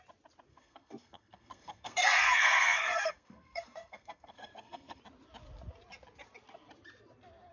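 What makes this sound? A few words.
rooster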